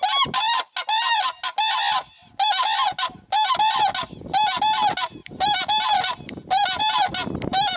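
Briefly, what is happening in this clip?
Common cranes (koonj) giving their trumpeting unison call with heads thrown back.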